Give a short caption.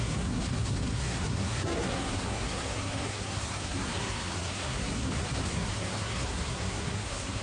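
Steady rain falling and dripping.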